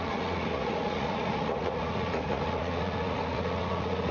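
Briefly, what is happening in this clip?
Diesel railcar engine running steadily as the train travels along the track, heard from the front of the car.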